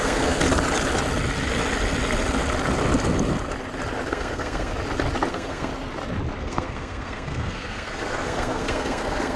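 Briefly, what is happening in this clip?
Wind buffeting the microphone and a Yeti SB165 mountain bike's tyres rolling over loose rocky trail at descending speed, with scattered clicks and rattles from the bike.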